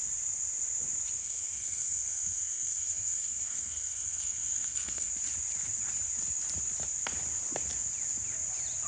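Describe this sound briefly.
Steady high-pitched drone of insects in the grass, unbroken throughout, with a few faint scattered knocks.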